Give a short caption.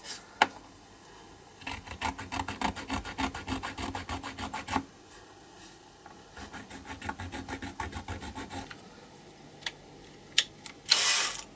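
Small hand file scraping a small metal model part in runs of quick strokes, with pauses between them.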